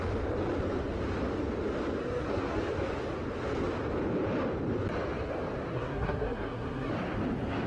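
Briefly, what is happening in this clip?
Newly opened volcanic fissure erupting.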